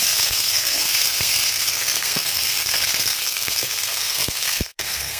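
Chopped onions sizzling in hot oil in a frying pan, with scattered pops from spluttering mustard and fennel seeds. The sizzle cuts out for an instant near the end.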